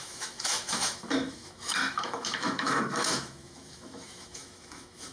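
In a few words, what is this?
bar clamp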